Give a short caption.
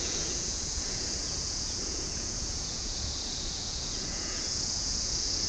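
Insect chorus, probably crickets, making a steady high-pitched drone that holds unchanged throughout.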